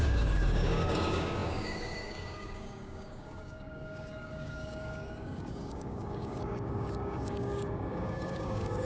Sound effects > Other
Effects recorded from the field.